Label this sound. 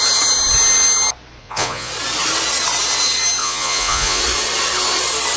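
table saw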